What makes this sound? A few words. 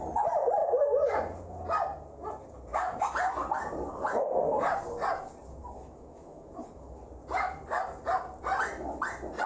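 dog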